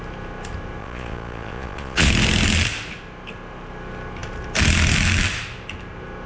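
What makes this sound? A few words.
impact tool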